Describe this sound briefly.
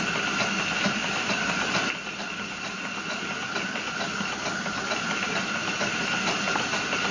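Live steam hissing from a miniature steam locomotive's injector during a trial, with a steady whistle-like tone over the hiss. The injector is not picking up fully.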